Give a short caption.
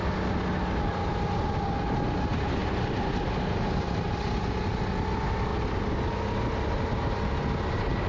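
Honda GX270 single-cylinder four-stroke engine of a SODI RT10 rental kart running at speed, its pitch dropping and building again a few times as the revs change around the lap.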